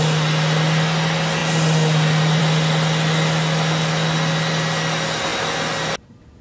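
Random orbital sander with a dust-extraction hose attached, running steadily on wood: a constant hum under an even hiss, which stops abruptly about five and a half seconds in.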